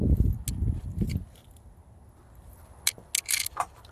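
A low rumble for the first second and a half, then a quick run of dry crackles and clicks about three seconds in: dry gladiolus seed heads and stems being handled and broken open for their seeds.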